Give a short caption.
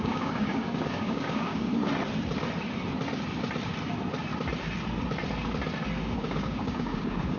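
Express passenger train passing close by at speed: a steady rumble and clatter of wheels on the rails.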